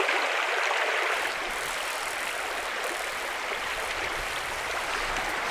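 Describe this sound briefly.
Shallow mountain creek running over gravel and cobbles: a steady rush of water whose tone shifts a few times.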